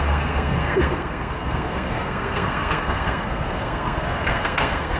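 Steady low rumble of outdoor background noise, with a single sharp knock about a second in and a quick cluster of clicks near the end.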